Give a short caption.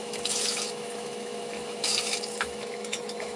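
Chicken stock poured from a cup through a fine-mesh strainer into a stainless steel bowl: liquid splashing in several bursts.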